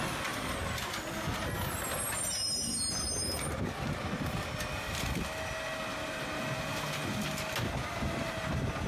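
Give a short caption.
Autocar ACX garbage truck with a New Way Roto PAC automated side-loader body: the diesel engine runs while the hydraulic arm lifts and dumps curbside carts, with a high whine that rises and falls as the arm cycles, a few knocks, and air-brake hisses.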